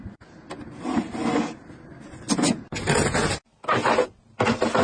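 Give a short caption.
Handling noises from plastic household gadgets: short bursts of clicking, knocking and rubbing, some sharp, broken by brief silent gaps.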